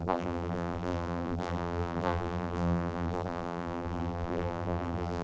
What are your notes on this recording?
people come to concert to local cultural center